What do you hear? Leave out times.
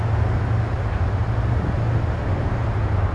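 Long double-stack container freight train rolling steadily across an elevated trestle bridge.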